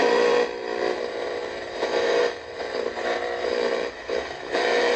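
Super Sound portable radio-cassette player's small speaker playing a radio station while its tuning knob is turned. The sound is loud, steady and pitched, and it shifts about two and a half seconds in and again near the end.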